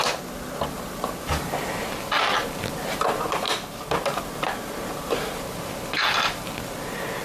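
Plastic Lego bricks clicking and tapping as pieces are pressed onto a model wall and handled, with a couple of short rustles as loose pieces are moved on the table.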